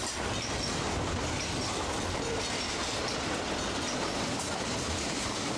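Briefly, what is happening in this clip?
Double-stack intermodal container cars of a long freight train rolling past: a steady rumble and rattle of steel wheels on the rails, with scattered sharp clicks.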